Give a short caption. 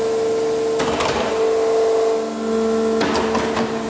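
Hydraulic pump on an Eaton Leonard VB75 CNC tube bender running with a steady hum.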